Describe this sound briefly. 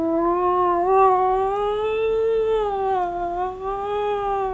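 A man's voice.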